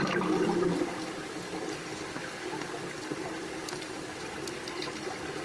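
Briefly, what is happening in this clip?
Scuba diver breathing through a regulator underwater.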